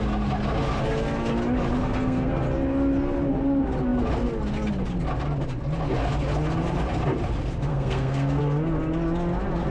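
Honda Civic Type R FN2's four-cylinder engine heard from inside the cabin on a rally stage, revving up and dropping through gear changes. The revs fall low about five and a half seconds in as the car slows for a gravel corner, then climb again through the shifts.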